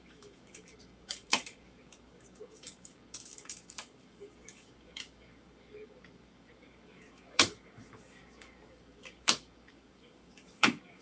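Baseball trading cards and plastic card holders being handled: a card slid into a sleeve and rigid top loader, then a stack of cards flicked through. Faint rustling with a handful of sharp clicks, the three loudest in the last four seconds.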